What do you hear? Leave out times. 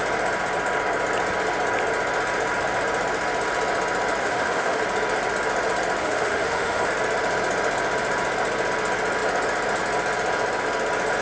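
Film projector running, its mechanism giving a steady, rapid clatter.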